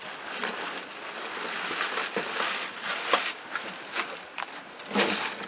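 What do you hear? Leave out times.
Rustling and light clicks over a steady outdoor hiss, from a handheld camera being moved as it tilts down the rock face.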